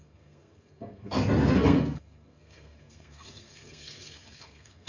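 A soaked, heavy blanket being gathered up off a tiled bathroom floor, with one loud, muffled wet rush lasting about a second, then quieter handling noise and a single click near the end.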